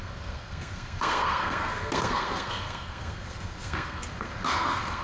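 Tennis ball being struck by rackets and bouncing on an indoor hard court during a rally, a handful of sharp pops echoing in the hall, the loudest about two seconds in. A steady low hum runs underneath.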